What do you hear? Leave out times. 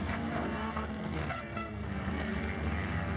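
Several stock compact cars' four-cylinder engines revving hard at once, their pitches rising and falling over one another as the cars ram each other.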